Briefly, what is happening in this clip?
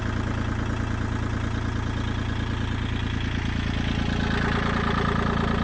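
Kubota L2501 compact tractor's three-cylinder diesel engine idling steadily.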